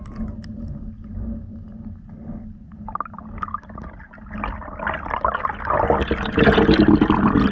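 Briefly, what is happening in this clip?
Water gurgling and rushing around an underwater camera as it rises through a lake.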